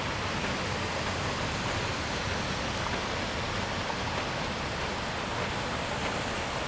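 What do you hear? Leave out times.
Steady hiss of heavy rain and rushing floodwater.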